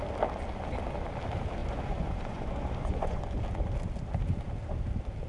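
A car rolling slowly along a gravel track: a steady low engine and tyre rumble, with scattered crunches and pops of gravel under the tyres.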